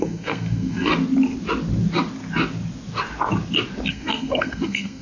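Close-miked chewing of a mouthful of chocolate cake, with short chews about three times a second.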